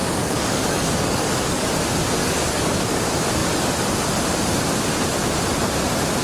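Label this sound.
rushing water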